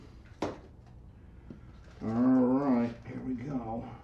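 A man humming a wordless tune in two short phrases, the first the louder and longer. Just over half a second in there is a single sharp click.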